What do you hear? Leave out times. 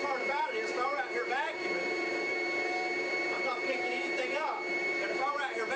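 A Rainbow canister vacuum cleaner runs steadily with a high whine. Its hose end is fitted with a small cloth filter bag that is clogging with dust from a couch cushion, choking the airflow.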